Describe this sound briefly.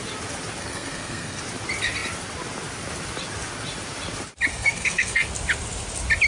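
Young bulbuls giving short, high chirps.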